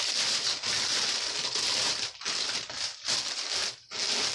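Clear plastic bag crinkling and rustling as it is pulled and worked off a rifle, in uneven spells with a few short breaks.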